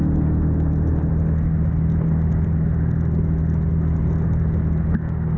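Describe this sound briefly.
Ducati Monster S2R's air-cooled L-twin engine running steadily at highway cruising speed, over a constant hiss of wind and wet road spray.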